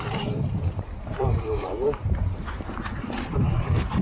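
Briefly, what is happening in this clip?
Wind rumbling and buffeting on the microphone in irregular gusts.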